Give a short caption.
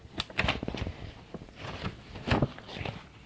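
Paper calendar pages being handled and turned.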